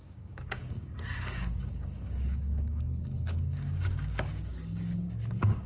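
Metal drive-shaft tube of a Stihl FS110 trimmer being pushed and twisted into the clutch housing of the power head, a low scraping rumble of metal sliding on metal as the square drive end is worked into place. Two sharp knocks come near the end, less than a second apart.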